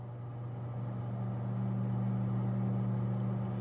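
Microwave oven running: a steady low hum with a higher buzz over it, growing a little louder partway through.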